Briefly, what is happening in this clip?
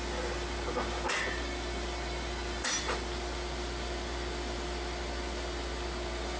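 Portable band sawmill's engine idling steadily with a low hum.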